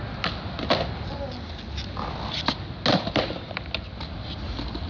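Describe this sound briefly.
Skateboard wheels rolling on a smooth stone floor, with sharp clacks of the board's tail popping and the deck and wheels slapping back down as tricks are tried, several times over.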